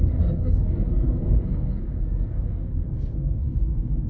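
Steady low rumble of a moving car heard from inside the cabin: engine and tyre noise on the road.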